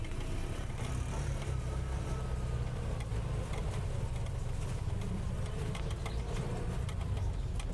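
TVS King three-wheeler's single-cylinder engine running steadily as it pulls the vehicle along in second gear, heard from inside the cab with a strong low rumble.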